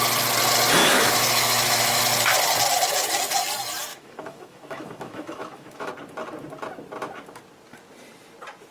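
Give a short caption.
Sherline benchtop milling machine running, a steady high motor whine over a low hum.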